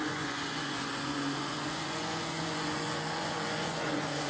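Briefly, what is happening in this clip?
Loud engine of a competition pulling tractor running flat out under heavy load as it drags a weight-transfer sled down the track.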